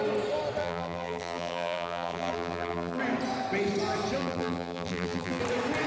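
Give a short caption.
Basketball bouncing on a hardwood gym floor, the strikes echoing in a large hall.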